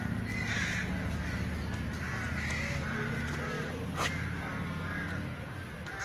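Crows cawing: a few separate harsh calls a couple of seconds apart, the last near the end the loudest, over a steady low hum, with one sharp click about midway.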